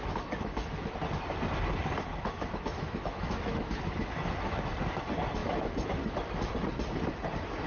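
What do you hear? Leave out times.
EMD WDG4 diesel locomotive passing close.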